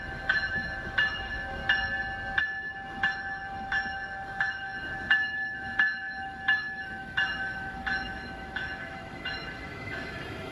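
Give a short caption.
Amtrak stainless-steel coaches rolling past with a steady wheel squeal.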